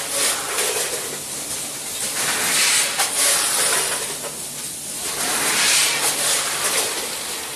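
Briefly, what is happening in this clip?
Automatic food packaging line running: a multi-head weigher and its feed conveyor give a steady mechanical hum.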